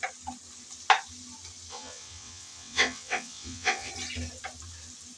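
Wooden spatula stirring sliced onions frying in oil in a wok-style pan: irregular scrapes and knocks against the pan over a faint sizzle, with a low steady hum underneath. The onions are being fried with whole spices toward light brown.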